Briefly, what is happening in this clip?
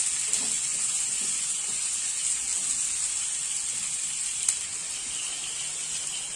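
Butter sizzling steadily in a hot aluminium pan as burger buns toast in it.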